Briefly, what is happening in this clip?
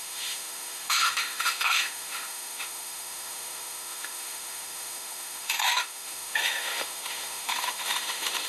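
Tin-can hobo stove and soda-can burner parts clinking as they are handled.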